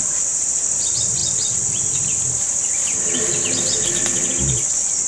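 Insects in forest undergrowth keep up a steady, high-pitched drone. A lower sound comes in twice, near the start and again about three and a half to four and a half seconds in.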